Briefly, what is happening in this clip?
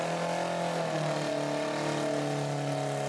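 Volkswagen bay-window bus's engine revved up and down several times.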